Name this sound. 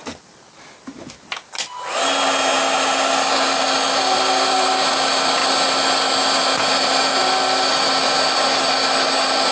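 heat gun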